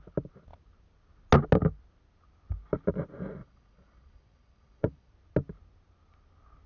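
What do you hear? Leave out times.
Sharp knocks and clatters against a small boat's frame, in irregular clusters.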